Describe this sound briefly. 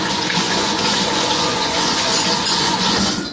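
Kitchen faucet running steadily into a sink while dishes are rinsed by hand.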